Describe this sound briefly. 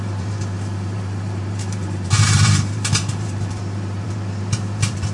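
Microwave oven running with a steady hum while the metal layer of a DVD-R disc inside arcs.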